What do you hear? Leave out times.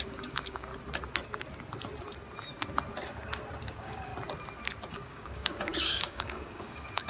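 Rose-ringed parakeets cracking seeds and pecking at grain on concrete: a steady run of irregular sharp clicks and taps.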